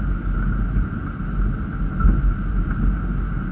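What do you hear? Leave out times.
Toyota Land Cruiser FZJ80's 4.5-litre straight-six running at low speed over a rough dirt trail, giving a low, uneven rumble of engine and tyres, with a steady higher hum over it.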